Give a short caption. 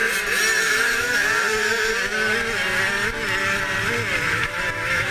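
Motocross bike engine heard from an onboard camera, running hard, its pitch rising and falling over and over with throttle and gear changes.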